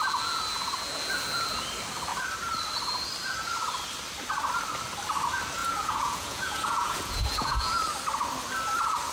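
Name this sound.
bird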